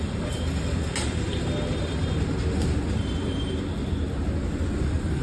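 Steady low rumble of background traffic, with one sharp click about a second in.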